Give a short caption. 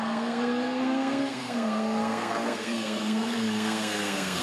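Group A race car's engine revving hard, its pitch climbing and falling again and again as the driver shifts and lifts through the cone chicanes.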